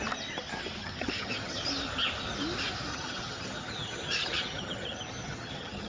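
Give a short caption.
Songbirds singing: a string of short chirps and quick trills over a faint steady background.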